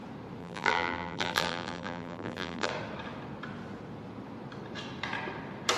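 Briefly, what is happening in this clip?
Hand ratchet on the oil pan bolts: irregular metallic clicks and clinks, some ringing briefly.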